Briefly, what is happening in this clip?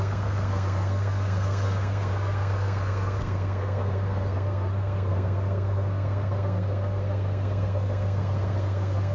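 Small crawler dozer's diesel engine running steadily under load, a loud, even low drone.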